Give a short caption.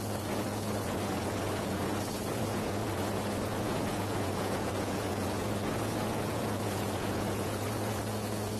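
S550 hexacopter's six motors and propellers running steadily, heard loud and close from the onboard camera, with a dense rushing noise over them.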